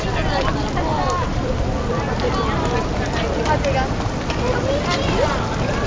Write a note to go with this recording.
circling the fountain, a lot of visitors around it enjoying the evening in the park